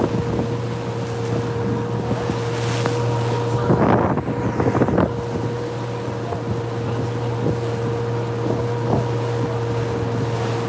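Chase motorboat's engine running at a steady speed with a constant whine, the hull banging and splashing through choppy waves about four to five seconds in, and wind buffeting the microphone.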